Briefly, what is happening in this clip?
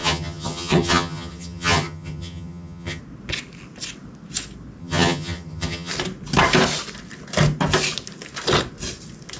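Clear slime being mixed and worked, giving irregular sticky clicks and pops of trapped air.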